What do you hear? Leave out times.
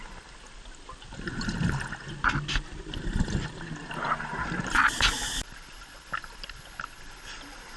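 Scuba diver breathing underwater through a regulator.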